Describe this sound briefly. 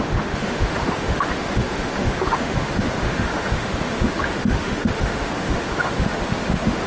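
Water lapping against a small boat's hull, with scattered soft knocks over a steady hiss.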